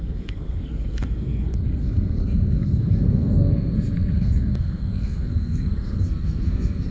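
Outdoor evening ambience of insects, crickets among them: a high steady drone and short high chirps repeating about two to three times a second, under a low rumble.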